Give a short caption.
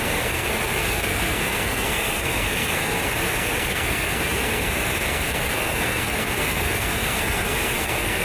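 Water pouring from the square concrete chutes of a large fountain and splashing into its pool: a steady, even rush of falling water.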